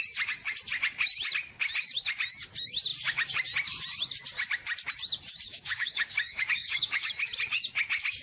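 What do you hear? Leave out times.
Small-bird lure recording: many small songbirds chirping and twittering at once in a loud, dense, high-pitched chatter that never lets up. It is played to call small birds in to be caught.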